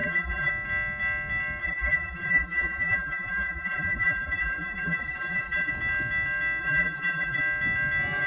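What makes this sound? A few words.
level crossing bell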